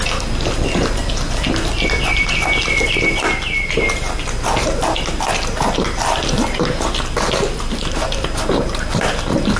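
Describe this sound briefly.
A pug eating wet dog food from a small can on a tile floor: licking and chewing, with many irregular clicks and knocks as the can shifts against the tiles.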